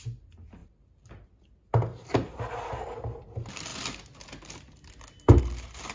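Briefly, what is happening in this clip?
Handling noises from unpacking takeaway food: a thin plastic carrier bag crinkling and rustling, and plastic food containers and a cup being set down with a series of knocks and thunks.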